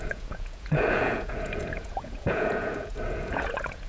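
Underwater water noise rushing past the microphone, swelling in repeated swishing surges about every second and a half as the diver swims down.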